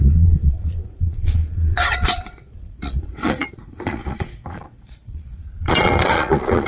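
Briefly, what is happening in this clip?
Metal dishes (a kettle, a metal tray and lid) knocking and clinking against each other in a plastic washing basin as they are washed by hand, with some water splashing.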